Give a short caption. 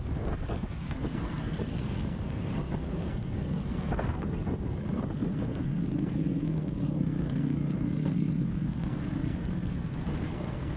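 Wind rushing over the microphone of a moving motorcycle, with the bike's engine running underneath.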